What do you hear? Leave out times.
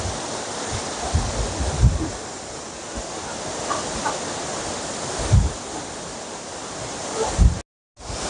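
Steady, loud rush of a monsoon-swollen waterfall crashing into its plunge pool, with scattered low thumps on the microphone.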